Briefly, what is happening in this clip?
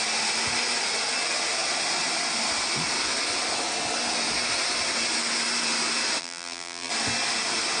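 Stick vacuum running on carpet.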